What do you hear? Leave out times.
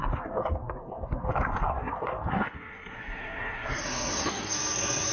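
Churning waterfall plunge pool heard by a camera dipping in and out of the water. It alternates between the full hissing rush of the falling water above the surface and a muffled underwater rumble with bubbling and low thuds.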